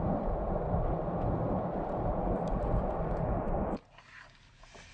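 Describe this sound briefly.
Steady road and tyre noise with a low rumble, heard inside a moving car's cabin.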